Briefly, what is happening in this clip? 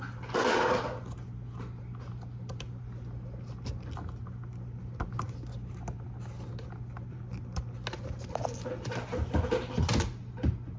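Scattered knocks and clicks of hard plastic as a battery-powered ride-on toy car is handled and its charger plug is fitted.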